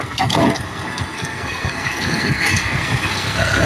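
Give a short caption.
A small engine running with a steady low putter.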